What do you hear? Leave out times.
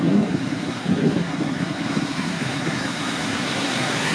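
London Midland Class 150 diesel multiple unit pulling out of the station toward the crossing, its diesel engine and wheels growing steadily louder as it approaches.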